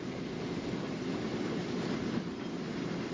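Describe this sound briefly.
Container freight train's flatcars rolling past at speed.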